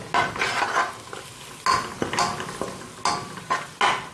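Metal spoon stirring spice powder into fried onions in a metal pot, knocking and scraping against the pot's base and side about six times with a short ring.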